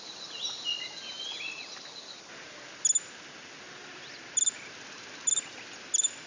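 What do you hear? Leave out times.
Black-headed Sibia calling.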